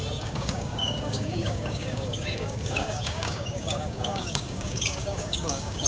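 Basketball bouncing on an outdoor concrete court during a game, with short sharp impacts scattered through, under steady chatter and shouts from the watching crowd.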